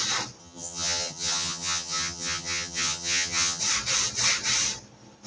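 Paper towel rubbed back and forth over a rocket body tube in quick, soft strokes, about three a second, with a brief pause and one last stroke near the end. It is stray epoxy being wiped off beside a fin fillet.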